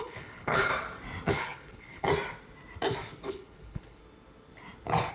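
Dog barking in play during a play-fight: about seven short barks, the loudest about half a second in and the last about a second before the end.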